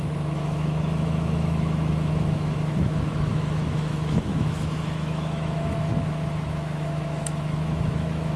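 Car engine idling: a steady low hum with no change in speed.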